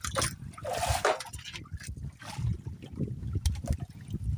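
Water trickling and lapping around a small fishing boat, with scattered small knocks and one sharper knock about a second in.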